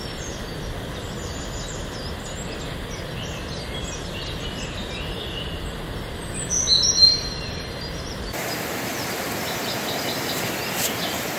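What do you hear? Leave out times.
Outdoor riverside ambience: a steady background rush with small birds chirping now and then.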